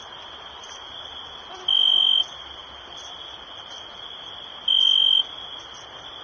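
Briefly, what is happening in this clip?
Crickets chirping.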